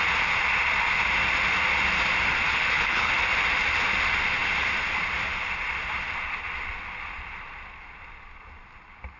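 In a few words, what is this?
rushing noise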